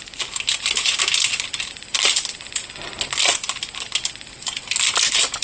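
Plastic candy wrapper crinkling as it is handled, in irregular crackly bursts, the loudest about two, three and a half and five seconds in.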